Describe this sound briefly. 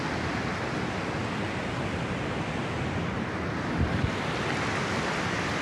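Fast mountain river rushing over boulders: a loud, steady roar of white water.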